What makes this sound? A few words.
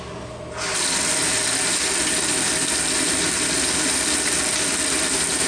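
water tap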